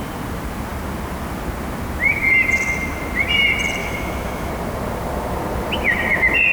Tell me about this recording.
Chapter XI of Ascolto il tuo cuore, città. I listen to your heart, city, Tuesday, March 17th 2020. Fixed position on an internal terrace at San Salvario district Turin, one week after emergency disposition due to the epidemic of COVID19. Start at 6:17 a.m. end at 7:17 a.m. duration of recording 60'00''. Sunset was at 6:39 a.m.